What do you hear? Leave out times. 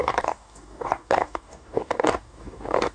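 Close-miked crunching bites into a brittle white chalky slab and chewing of the pieces.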